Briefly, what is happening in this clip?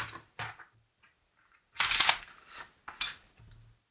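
Sheets of paper and a plastic document folder rustling and crackling as they are gathered up and shuffled on a desk, in several short bursts with pauses between.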